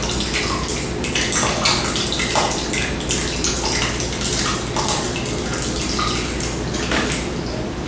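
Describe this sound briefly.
Whey and soft curds pouring from a stainless steel pot into a cheesecloth-lined colander, splashing and trickling unevenly with scattered drips.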